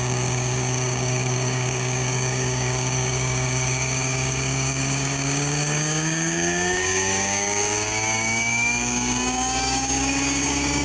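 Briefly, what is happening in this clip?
Thunder Tiger Raptor 50 V2 RC helicopter's .50-size nitro two-stroke engine and rotors, run up for a hover.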